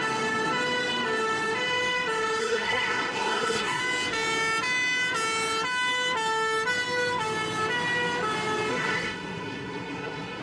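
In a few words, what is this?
fire engine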